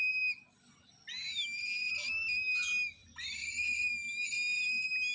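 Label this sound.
cockatoo chick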